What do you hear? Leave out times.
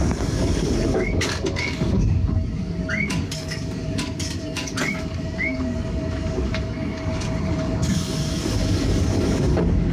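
Randen tram running, heard from the driver's cab.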